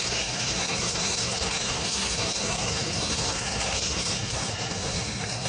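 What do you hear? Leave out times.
Wire shopping cart rolling over asphalt, its wheels and metal basket rattling continuously.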